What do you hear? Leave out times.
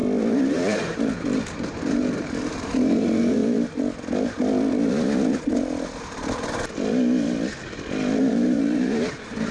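Dirt bike engine ridden hard, its revs rising and falling as the throttle is opened and shut over and over.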